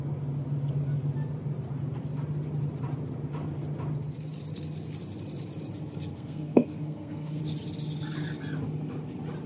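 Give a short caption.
Steady low mechanical hum.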